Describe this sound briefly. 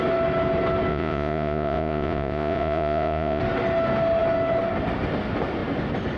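Train horn sounding two long steady blasts.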